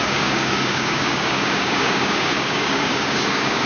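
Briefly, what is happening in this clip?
PET bottle flake washing line running: a loud, steady rush of water and machine noise with a constant low motor hum underneath.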